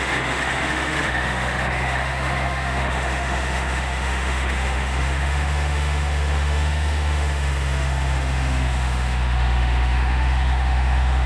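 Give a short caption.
The engine of a homemade open-frame logging truck, loaded with logs, running steadily as it crawls along a muddy forest track.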